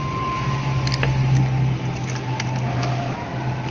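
A few small clicks and taps from a USB flash drive and OTG adapter being handled and pushed into a laptop's port, over a steady low hum.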